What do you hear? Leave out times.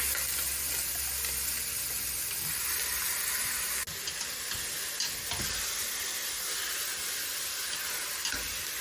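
Raw chicken pieces sizzling in hot oil in a stainless steel pot as they are added and turned with chopsticks: a steady frying hiss, with occasional sharp knocks against the pot.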